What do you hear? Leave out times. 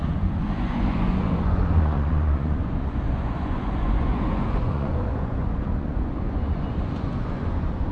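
Road traffic on a city street: a steady rumble of cars going by, swelling as vehicles pass.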